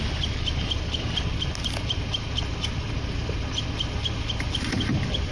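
Insect chirping in a steady rhythm of about four short high chirps a second, over a low wind rumble, with a couple of sharp knocks about four and a half seconds in.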